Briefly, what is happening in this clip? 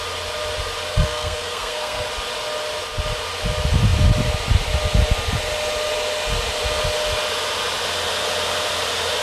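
Two 12 V fans blowing through a water-cooling radiator, the hot-side heat exchanger of a Peltier air conditioner, running steadily: an even rush of air with a faint hum of blade tones.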